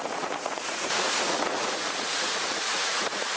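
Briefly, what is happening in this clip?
Storm surf breaking and washing over shoreline rocks in a continuous rush, mixed with heavy wind buffeting the microphone.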